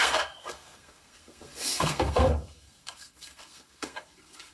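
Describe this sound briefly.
A Stihl chainsaw and its gear being handled on a wooden workbench.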